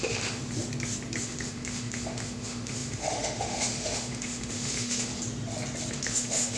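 A hand-pump spray bottle misting hair in short hissy squirts, with hair rustling under the hand between them and a faint steady hum underneath.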